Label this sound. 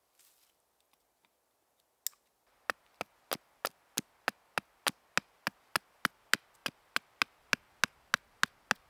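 wood chopping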